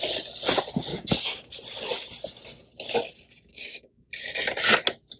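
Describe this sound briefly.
Handling noise of a polyester drawstring bag being moved and rubbed close to the microphone.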